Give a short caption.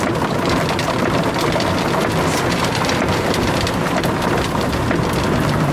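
Torrential rain drumming on a car's roof and windscreen, heard from inside the moving car as a dense steady hiss of countless drop ticks.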